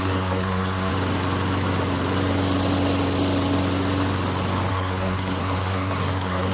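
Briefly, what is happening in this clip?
Petrol walk-behind lawn mower engine starting.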